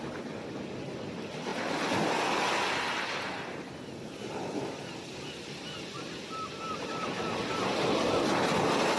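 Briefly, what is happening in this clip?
Ocean waves breaking in slow surges, each one swelling up and falling away.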